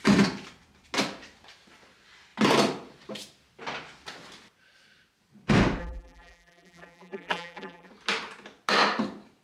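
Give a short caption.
Hard plastic clunks and knocks of Milwaukee Packout toolboxes and tools being handled, set in and shut: a dozen or so irregular thumps.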